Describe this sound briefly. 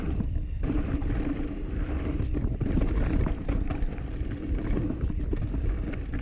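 Diamondback Mission 1 mountain bike riding fast downhill on dirt singletrack: wind buffeting the on-board camera's microphone, tyres rumbling over dirt and the bike rattling over bumps. The noise is loud and continuous, with a few brief dips.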